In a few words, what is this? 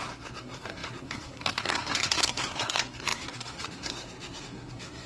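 plastic bag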